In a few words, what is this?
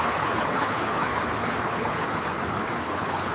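road traffic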